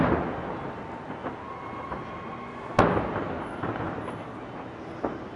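Aerial firework shells bursting: two booms in quick succession right at the start, a single loud one about two and a half seconds in and a smaller one near the end. Each is followed by a long echoing decay.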